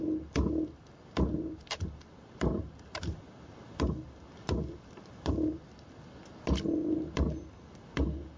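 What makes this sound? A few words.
knife chopping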